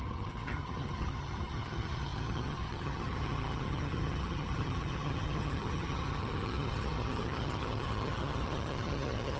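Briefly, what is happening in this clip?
Caterpillar 963C track loader's diesel engine idling steadily: a continuous low rumble with a faint steady whine.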